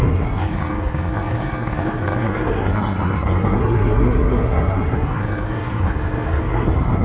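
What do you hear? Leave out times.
Steady low noise of riding through street traffic: wind on the microphone and road noise from the moving vehicle carrying the camera, with motorbikes passing close by.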